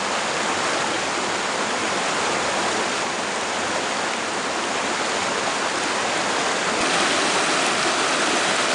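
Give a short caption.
A rocky mountain stream rushing and splashing over stones in small cascades, a loud steady rush of water whose tone shifts abruptly a few times.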